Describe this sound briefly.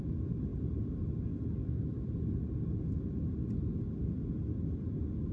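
Steady low rumble inside the cabin of a Boeing 737-700 in its climb after takeoff, from its CFM56-7B engines and the air rushing past the fuselage, with a faint high tone above it.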